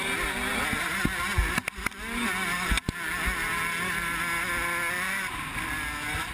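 KTM 105 XC two-stroke dirt bike engine revving hard under racing load, its pitch climbing and dropping through the gears. A few sharp knocks break in about one and a half to three seconds in.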